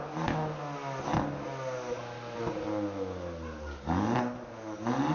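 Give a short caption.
Hyundai i20 N's turbocharged 1.6-litre four-cylinder, breathing through a Milltek downpipe and cat-back exhaust, being driven hard: the engine note climbs and drops again and again with the gear changes. A few sharp cracks sound along the way.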